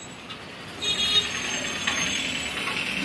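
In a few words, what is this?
vehicle horn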